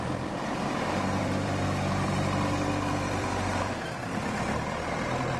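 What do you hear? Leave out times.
Cat TH62 telehandler's diesel engine running as the machine drives around.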